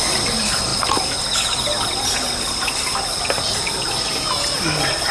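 Steady high-pitched insect chorus, such as crickets, with a short pulsing chirp now and then. A sharp click about half a second in, and a fainter one midway.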